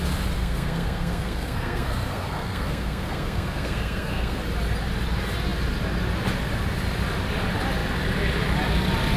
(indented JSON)
{
  "title": "龍興市場, Banqiao Dist., New Taipei City - Old street market",
  "date": "2017-08-25 11:45:00",
  "description": "Walking through the Traditional Taiwanese Markets, Traffic sound, vendors peddling, Binaural recordings, Sony PCM D100+ Soundman OKM II",
  "latitude": "25.00",
  "longitude": "121.44",
  "altitude": "17",
  "timezone": "Asia/Taipei"
}